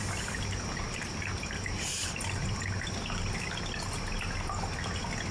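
Electric pet water fountain trickling and dripping steadily, with scattered small crunches from a cat chewing dry kibble out of a stainless steel bowl.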